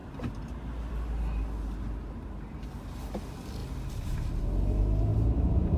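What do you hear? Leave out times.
Car cabin sound of a car on the road.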